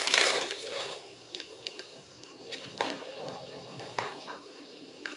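Paper rustling and crinkling as a folded paper note is handled and unfolded, loudest in the first second, then only a few faint paper clicks.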